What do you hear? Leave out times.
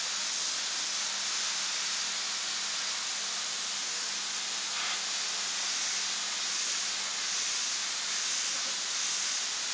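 Soda blaster nozzle spraying bicarbonate media at low pressure, a loud steady hiss as it strips scale from a stainless steel heat exchanger plate.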